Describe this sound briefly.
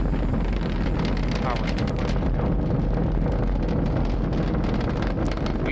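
Falcon 9 first stage's nine Merlin 1D engines running during ascent. A loud, steady, deep rumble with a dense crackle through it, the engines reported running at nominal chamber pressure.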